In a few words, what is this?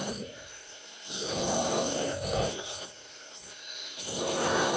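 power tool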